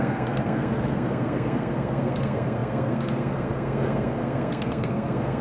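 Computer mouse clicks: a few separate clicks, then a quick run of about four near the end, over a faint steady low hum.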